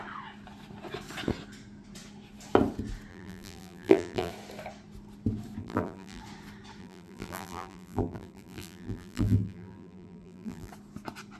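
Cardboard card box and its packaging being handled and opened by hand: scattered rustles, taps and light knocks, irregularly spaced.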